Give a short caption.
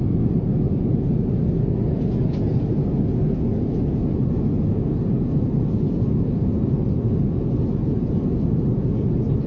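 Steady low rumble of a jet airliner's cabin in cruise flight: engine and airflow noise, even and unbroken.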